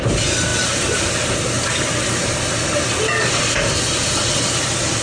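Food sizzling in a frying pan: a steady hiss that starts suddenly with a knock about half a second in, with a couple of sharp clinks around the middle.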